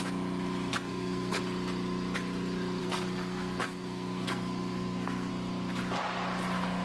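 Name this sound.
footsteps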